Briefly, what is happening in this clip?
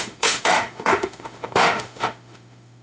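Plastic clamshell tub of cashews crackling and clicking as it is handled and opened, with the nuts shifting inside.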